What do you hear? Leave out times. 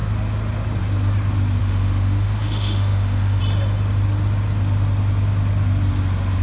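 Case backhoe loader's diesel engine running steadily at one constant pitch while it works.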